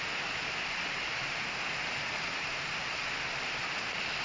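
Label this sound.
waterfall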